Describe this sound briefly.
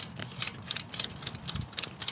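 A ratchet strap being cranked tight by hand.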